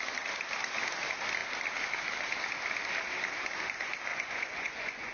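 Audience applauding: dense clapping that starts abruptly and thins out slightly toward the end.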